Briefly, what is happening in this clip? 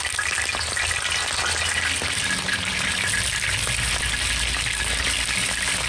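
Beef tail pieces sizzling as they fry in hot oil in a wide shallow pan, a steady hiss that swells as the pan fills.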